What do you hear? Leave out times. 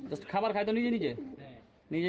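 Domestic pigeons cooing in a loft.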